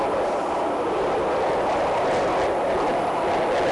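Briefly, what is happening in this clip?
Aircraft overhead: a loud, steady engine roar that holds without fading.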